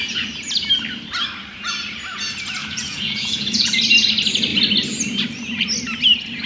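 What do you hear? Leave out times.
A dense chorus of woodland songbirds, many chirps and songs overlapping continuously.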